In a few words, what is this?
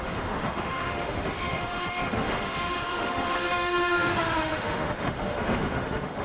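train horn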